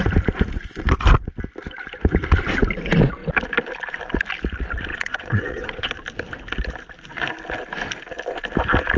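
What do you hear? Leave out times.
Underwater sound through a GoPro's waterproof housing.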